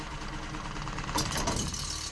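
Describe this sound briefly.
An ultralight seaplane's propeller engine is started.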